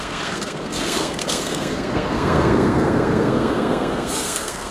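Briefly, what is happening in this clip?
Waves breaking and washing up a shingle beach, with wind buffeting the microphone.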